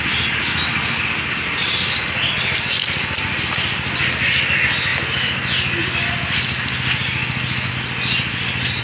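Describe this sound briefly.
Birds chirping and calling over a steady low hum.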